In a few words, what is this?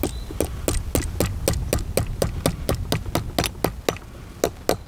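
hammer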